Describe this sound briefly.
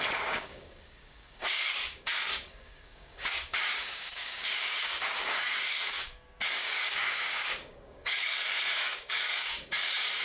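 Compressed-air blow gun fired in repeated blasts into the brake-line port of a motorcycle rear brake master cylinder, trying to blow the piston out.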